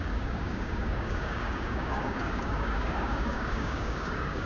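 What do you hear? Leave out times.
Busy city street ambience: a steady wash of traffic hum and indistinct crowd noise, with no single sound standing out.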